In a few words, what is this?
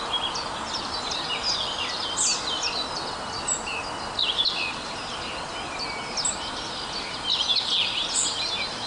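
songbirds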